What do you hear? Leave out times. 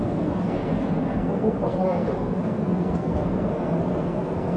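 Crowd of people talking at once in a busy work area, over a steady low mechanical hum.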